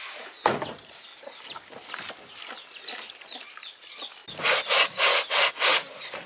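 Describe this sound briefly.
A scouring pad scrubbing dishes and a plastic container in a washing basin.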